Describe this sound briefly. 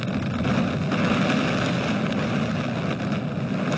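Storm sound from phone footage of a flash flood.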